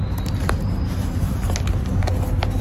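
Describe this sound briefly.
Laces being pulled and worked through the eyelets of a black leather Wolverine BLVD boot: a scattering of short scratchy rubs and ticks, about half a dozen, over a steady low rumble.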